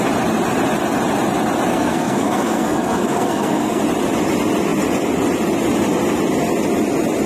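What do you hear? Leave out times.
Hind 999 combine harvester running while harvesting rice: a loud, steady din of its engine and threshing machinery that holds the same level throughout.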